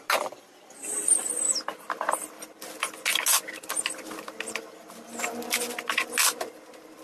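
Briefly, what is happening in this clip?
Kitchen handling sounds: light clicks and knocks of things being set down and moved about.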